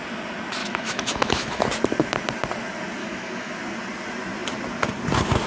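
Handling noise: a quick run of sharp clicks and crackles over the first few seconds, then a brief rustle near the end, over faint room hiss.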